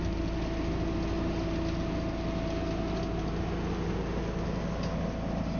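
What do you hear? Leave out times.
Tractor-towed road vacuum sweeper working: a steady engine and suction-fan drone, with the hydraulic side brush scrubbing the road and grit ticking through the pickup.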